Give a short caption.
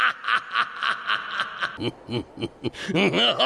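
Gol D. Roger's laugh from the One Piece anime.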